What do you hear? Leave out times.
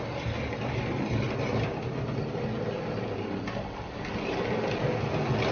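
Hornby Dublo tank engine's horseshoe-magnet motor running, with the bare chassis rattling along the model railway track.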